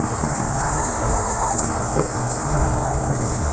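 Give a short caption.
A heavy wheeled luggage bag dragged over concrete paths, making a steady rolling rumble with no breaks.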